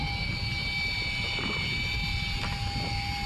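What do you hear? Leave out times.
A fishing boat's motor running steadily.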